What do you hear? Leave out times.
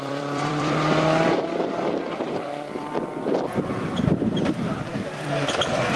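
Ford Focus WRC rally car's turbocharged four-cylinder engine at full throttle, revving up through the gears over and over, the pitch climbing and dropping back at each shift.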